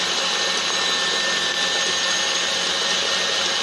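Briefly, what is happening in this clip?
Electric tilt-head stand mixer whisking a runny cake batter at high speed, its motor giving a steady high whine with the whisk running in the bowl. The whine holds one pitch throughout.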